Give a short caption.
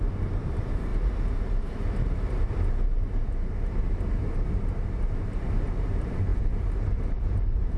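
Car driving along a city street: steady engine and road rumble, heard from inside the moving car.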